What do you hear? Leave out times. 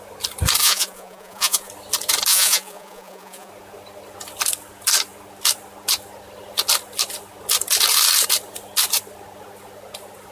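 YuXin Blue 4x4 speed cube being turned fast during a solve: rapid plastic clacking of layer turns in bursts.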